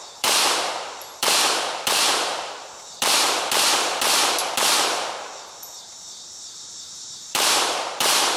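Beretta M92FS 9mm pistol firing ten shots at an uneven pace, about half a second to a second apart, with a pause of nearly three seconds after the seventh. Each shot has a sharp crack followed by a long echo that fades out.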